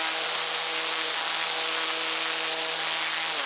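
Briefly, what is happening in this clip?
Airflow rushing over the onboard camera of an EasyGlider RC electric glider in flight, with the electric motor and propeller giving a steady whine.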